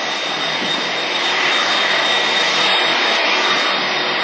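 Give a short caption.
IAE V2500 turbofan engines of an Airbus A320-232 running at low thrust as it taxis past, a steady rushing hiss with a thin high whine over it.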